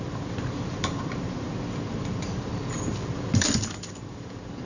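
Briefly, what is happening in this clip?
Small metallic clicks and scrapes of crimp lug pliers gripping and twisting the shutter release button of a Kodak Retina II camera to break it loose.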